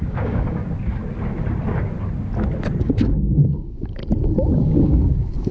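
Rumbling wind and water noise on an action camera's microphone, with a few sharp knocks about two and a half seconds in; the sound then turns muffled and low, with small bubbling knocks, as the camera goes underwater.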